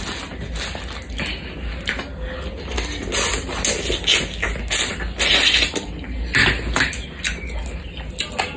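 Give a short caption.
Close-up eating sounds of snow crab legs in butter sauce: shells cracking and crunching, meat sucked from the shell, wet chewing, and the plastic boil bag crinkling.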